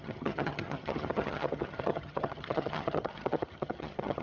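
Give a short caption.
A horse-drawn stagecoach team galloping off.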